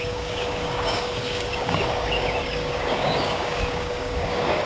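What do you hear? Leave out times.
African elephants wading and splashing through shallow waterhole water, the water sloshing in repeated surges around their legs, with a steady hum underneath.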